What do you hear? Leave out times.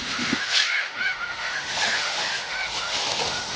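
A large flock of snow geese calling continuously, a dense chorus of many overlapping honks.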